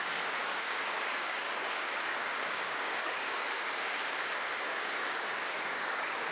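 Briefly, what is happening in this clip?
A congregation applauding.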